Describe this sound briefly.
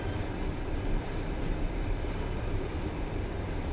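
Passenger coach rolling slowly through a station: steady running noise of wheels on the rails and the coach's running gear, heard from inside at the window.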